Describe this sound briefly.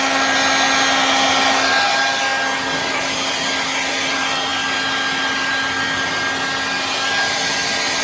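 Handheld hair dryer blowing steadily, a continuous whooshing airflow with a steady motor hum.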